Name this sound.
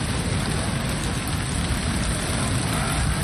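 thunder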